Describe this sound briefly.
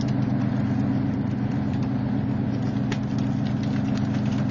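The trawler's engine running as a steady low drone, with scattered sharp knocks and slaps as fish from the emptied net bag land and flop on the deck.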